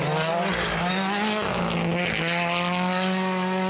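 Rally car engine running hard on a gravel stage, a loud steady engine note whose pitch shifts and jumps suddenly about halfway through.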